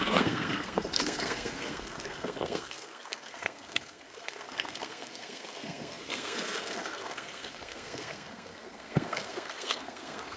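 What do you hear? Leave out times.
Small sea waves washing and splashing over the rocks of a rocky shore, with some wind.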